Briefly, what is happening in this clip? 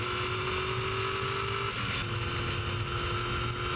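Prototype race car's engine heard from the cockpit at racing speed.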